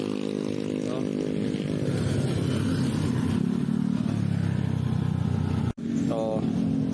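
Motorcycle engines on a road: a steady engine drone, then a scooter passing close by around the middle. It cuts off abruptly for an instant just after six seconds.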